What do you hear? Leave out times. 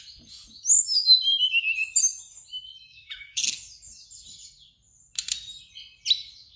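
Brown-chested jungle flycatcher singing in repeated bursts of quick, high, varied chirping phrases with short pauses between them, with sharp ticks or taps scattered among the phrases.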